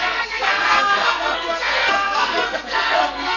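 A man praying aloud with force in unbroken speech that the recogniser did not take for English.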